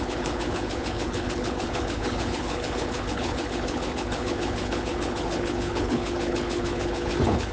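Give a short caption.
Steady hum of a small motor, several low tones held level.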